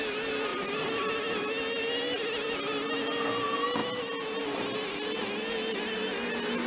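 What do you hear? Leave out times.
Backpack brush cutter engines running as weeds are cut, their pitch wavering up and down as the throttle is worked.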